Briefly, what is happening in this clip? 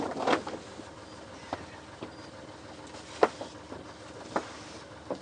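Irregular knocks, clunks and clicks of mooring lines and deck gear being handled on a sailing yacht's deck and cockpit, about a dozen short hits over a steady low background.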